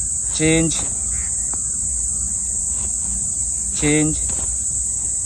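Crickets chirring steadily at a high pitch, with two brief vocal sounds from a man, about half a second in and about three and a half seconds in.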